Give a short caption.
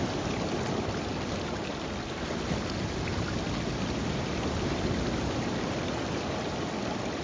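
Lake water breaking and washing over a rocky, pebbly shore.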